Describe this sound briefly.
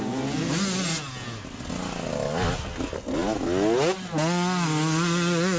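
Enduro dirt bikes riding a dirt course one after another, engines revving up and falling back over and over as they pass.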